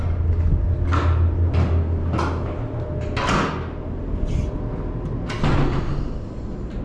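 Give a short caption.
Aluminium-framed glass entrance doors being pulled open and swinging shut, with a series of handle and latch clunks.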